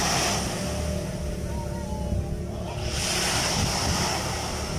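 Small sea waves breaking and washing up a pebble shore, two swells of surf about three seconds apart, one at the start and one about three seconds in.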